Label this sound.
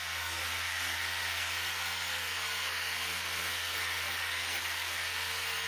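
electric drill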